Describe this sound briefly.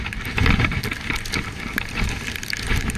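A skier running down through deep powder snow.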